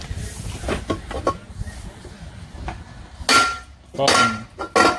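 Three sharp metal-on-metal strikes, a little under a second apart, each ringing briefly: steel tools working on the tractor's steel rear-wheel rim hardware.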